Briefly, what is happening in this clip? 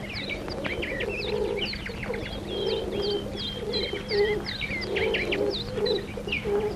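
Bird ambience: rapid, repeated chirping of small birds over a low, repeating cooing like doves, with a steady low hum beneath.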